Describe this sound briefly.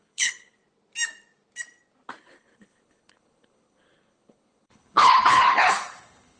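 Small black fluffy puppy yipping.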